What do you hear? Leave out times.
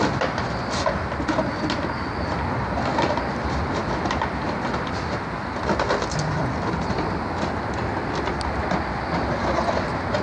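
A plastic bag crinkling and rustling in scattered sharp crackles as a dog grips and carries it in its mouth, over steady outdoor background noise.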